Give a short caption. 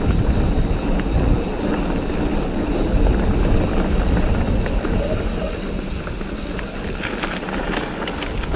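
Mountain bike riding along a dirt trail: a steady rumble of tyres over the ground, with a few sharp clicks or rattles from the bike, and wind on the microphone.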